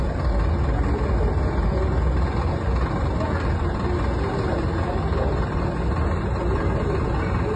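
Steady low rumble of street traffic, with faint distant voices.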